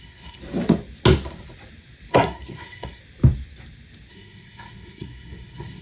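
iPhone 15 Pro Max being handled and set down into its cardboard box: a few sharp knocks, the loudest about one and a half and two and a half seconds in. Softer clicks and rustling of the paper packaging follow near the end.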